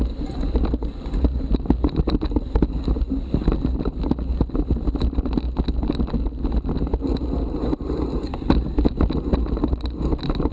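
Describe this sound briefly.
Mountain bike rolling over a rough forest singletrack: tyres on dirt and roots, with frequent small rattles and knocks from the bike over bumps. Wind rumbles on the microphone.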